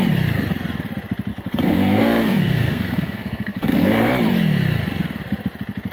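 Dirt bike engine revved up and dropping back four times as the clutch is popped: the rear wheel briefly breaks traction and spins on the dirt each time.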